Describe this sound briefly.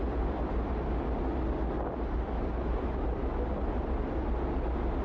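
Steady rushing noise on a ferry's open deck under way: wind on the microphone over the ship's engine rumble and the wake water.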